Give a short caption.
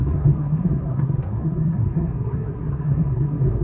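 Steady low rumble of a moving car heard from inside the cabin, with road and engine noise.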